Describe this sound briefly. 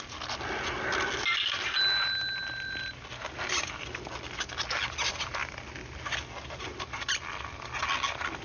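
Silicone mold creaking and rubbing against a cured UV-resin lighter case and nitrile gloves as it is pulled and worked loose.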